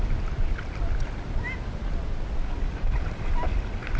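River water sloshing and lapping around a camera mounted on a swimming dog's back as the dog paddles, with a steady low rumble.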